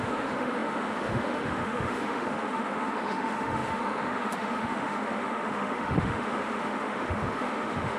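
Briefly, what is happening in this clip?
A steady background hum with two faint constant tones, broken by scattered soft low bumps as the embroidery hoop and the phone are handled.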